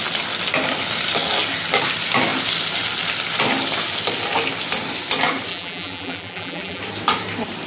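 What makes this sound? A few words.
frying pan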